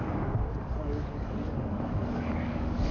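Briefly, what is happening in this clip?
Low rumbling wind buffeting the microphone, with quiet voices underneath.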